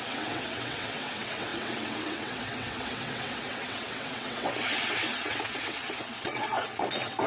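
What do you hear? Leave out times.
Onions frying in hot oil in a metal wok, sizzling steadily.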